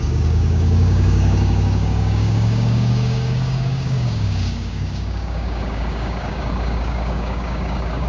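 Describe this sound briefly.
Mack RD roll-off truck's diesel engine running.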